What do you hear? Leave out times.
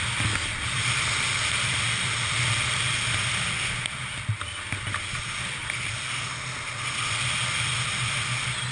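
Snowboard sliding and carving down groomed snow, a continuous scraping hiss over the low rumble of wind on the microphone.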